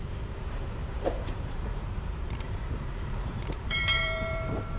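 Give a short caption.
Steady low rumble of a motorbike ride through city traffic.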